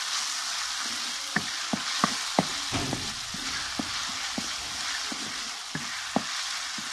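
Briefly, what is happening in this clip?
Sliced onions sizzling in oil in an aluminium karahi with a steady hiss, stirred with a wooden spoon that scrapes and clicks sharply against the pan many times.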